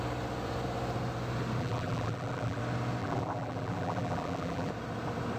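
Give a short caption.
A boat engine running steadily with a low, even drone.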